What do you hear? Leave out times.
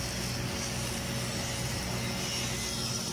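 Automatic girth welding machine running a submerged arc weld along a horizontal tank seam: a steady low hum with a constant high hiss.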